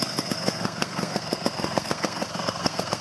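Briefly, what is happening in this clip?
Sherco trials motorcycle engine idling with an even, rapid pulse while the bike is walked downhill.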